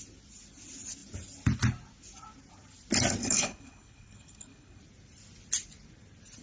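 Soft handling noises of yarn and a small crocheted piece: faint rustles and light clicks as the yarn tail is tucked in, with one short, louder knock a little past two and a half seconds in.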